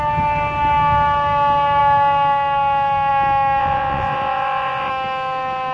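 Fire truck siren wailing on one long held tone, its pitch sliding slowly downward, over a low engine rumble.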